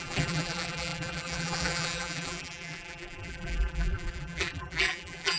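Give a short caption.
Several sharp metallic clinks, each ringing briefly, from a steel ring spanner coming off the oil drain plug and being handled after tightening.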